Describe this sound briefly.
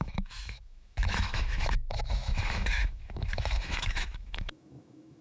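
Handling noise of a hand gripping and adjusting a GoPro camera: skin and fingers scraping and rubbing on the camera housing, with clicks.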